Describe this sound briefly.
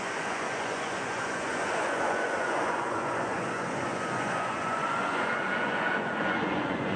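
Airbus A380's four Rolls-Royce Trent 900 turbofans on final approach to landing.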